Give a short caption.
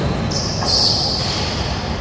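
Indoor basketball game under way in a large hall: a steady low rumble of court noise.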